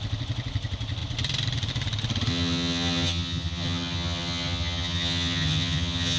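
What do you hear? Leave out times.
Honda Rancher 420 ATV's single-cylinder engine running at trail speed through mud, rising and falling with the throttle.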